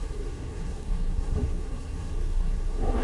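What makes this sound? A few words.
breath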